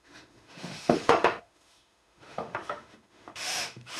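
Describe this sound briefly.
Power-tool work at the bench in three stages.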